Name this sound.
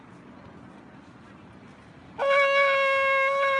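shofar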